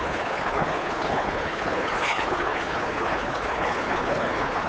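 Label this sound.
street ambience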